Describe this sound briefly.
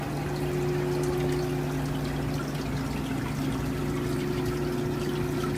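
Aquarium filter running: a steady trickle of water falling back into the tank over a low, constant motor hum.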